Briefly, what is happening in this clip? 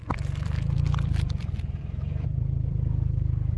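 A car's tyre rolling slowly over objects on asphalt, crushing them with several crackling crunches: a plastic pop tube toy and chocolate wafer bars.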